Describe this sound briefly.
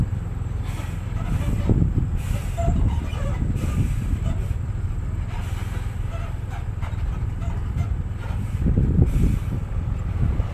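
Road noise of vehicles driving: a steady low rumble of engines and tyres.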